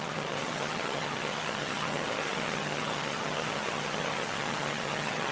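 Nunobiki Falls, a tall waterfall, rushing steadily: an even hiss of falling water that does not change.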